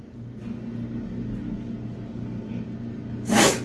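A low steady hum, then about three and a half seconds in a short, sharp, loud breath from a woman.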